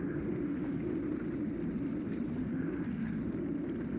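Steady rush of water streaming past a small sailboat under sail, with wind buffeting the microphone.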